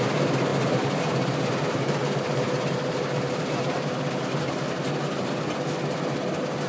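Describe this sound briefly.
Feed pellet production line machinery running: a steady, loud mechanical din with a constant hum and scattered faint clicks.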